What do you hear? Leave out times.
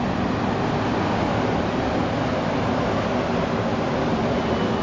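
Ferry's machinery running with a steady low hum under a constant rushing noise, like air from engine-room and ventilation fans.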